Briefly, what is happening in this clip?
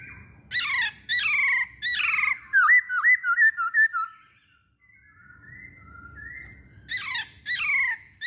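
Masked laughingthrush singing in bouts: loud runs of rapid, sharply falling whistled notes, with softer chattering notes between the runs and short pauses.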